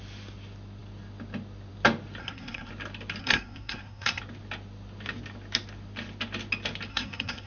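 Irregular sharp clicks and taps of a screwdriver and a 2.5-inch hard drive being worked into its mount in a computer case. They begin about one and a half seconds in, over a steady low hum.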